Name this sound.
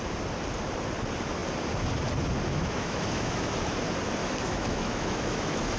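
river rapids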